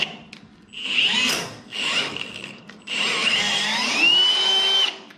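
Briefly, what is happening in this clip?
Cordless drill driving a thread tap into thin frame tubing: several short bursts on the trigger.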